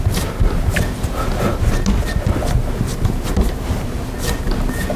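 Hands pressing and patting a ball of shortcrust pastry dough on a silicone mat, with a few soft, irregular knocks as it is pushed down into a disc.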